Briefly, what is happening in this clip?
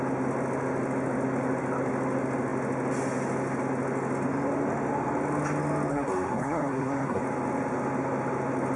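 Orion VII hybrid-electric city bus heard from inside the passenger cabin: the engine and hybrid drive run steadily with a constant high whine over the drone.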